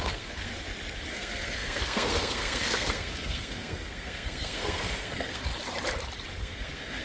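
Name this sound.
ocean waves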